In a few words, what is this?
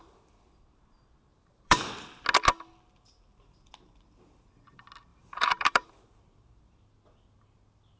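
rifle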